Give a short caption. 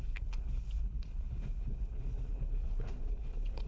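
Car cabin noise while driving on an unpaved dirt road: a steady low rumble from the tyres and engine, with scattered small knocks and clicks.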